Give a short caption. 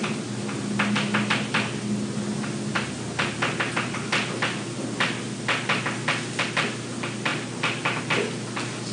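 Chalk tapping and stroking on a blackboard while a diagram is drawn: an irregular run of short, faint taps and scrapes, over a steady low room hum.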